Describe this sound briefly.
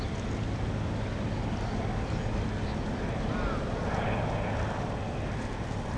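Steady city background noise with a constant low hum and faint voices of passers-by.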